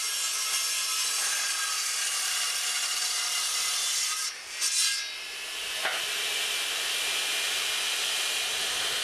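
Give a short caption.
A table saw spins up.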